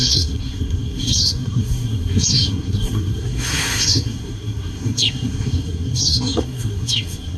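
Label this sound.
rolling pin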